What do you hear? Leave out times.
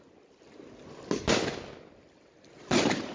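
Aerial fireworks firing shot after shot.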